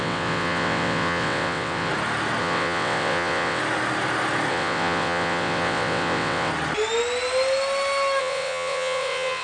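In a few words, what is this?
power tool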